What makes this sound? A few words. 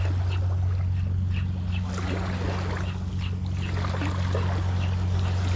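fishing reel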